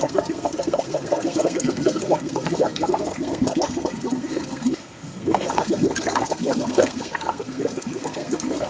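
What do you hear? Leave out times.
Aquarium air-stone bubbles bubbling steadily, a dense stream of small pops and gurgles, breaking off abruptly and restarting a few times.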